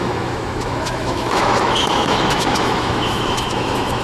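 Tennis ball struck by a racket and bouncing on an indoor hard court during a rally: two sharp hits about a fifth of a second apart, about one and a half seconds in. Short high squeaks of tennis shoes on the court come twice.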